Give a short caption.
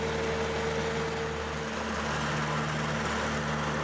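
David Brown tractor engine idling steadily.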